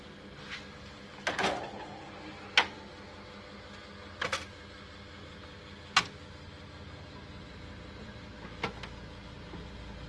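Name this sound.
photocopier parts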